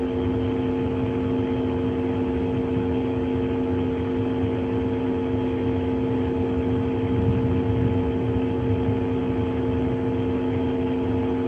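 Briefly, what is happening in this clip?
Steady mechanical hum from launch pad equipment around the fuelled Soyuz-FG rocket.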